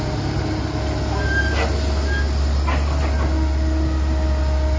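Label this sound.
excavator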